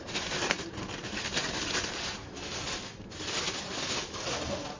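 Clear plastic bag rustling and crinkling as it is worked off a stereo microscope head, in uneven stretches that die away near the end.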